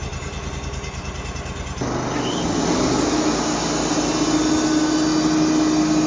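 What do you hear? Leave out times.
Portable bandsaw sawmill running slowly through an English walnut log: a steady engine note with the hiss of the band blade cutting.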